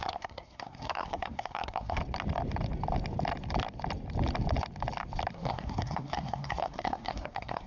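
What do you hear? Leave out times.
An action camera strapped to a moving dog knocks and rattles rapidly in its mount, while gusts of wind rumble on the microphone.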